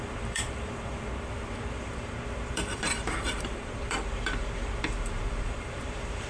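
Metal spoon clinking and scraping against a frying pan and a plate as pieces of pork adobo are scooped out and served: a handful of sharp clinks, the first about half a second in and most between two and a half and four and a half seconds in.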